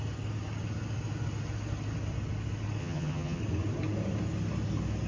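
A motor vehicle engine running steadily with a low hum, over the general noise of a busy street.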